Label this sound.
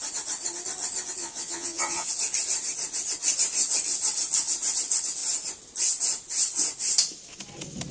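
scratching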